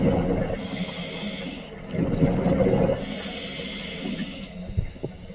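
Scuba diver breathing through a regulator underwater: two breath cycles, each a low bubbling rush of exhaled air followed by a hissing inhalation through the demand valve.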